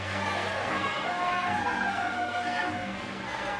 Aly., Ln., Tonghua St., Da’an Dist. - temple festivals
in a small alley, temple festivals, The sound of firecrackers and fireworks
Sony Hi-MD MZ-RH1 + Sony ECM-MS907